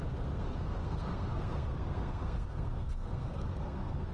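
Steady in-cabin drone of a Toyota GR Yaris cruising at motorway speed: a deep, even rumble of engine and tyres with wind rush over it.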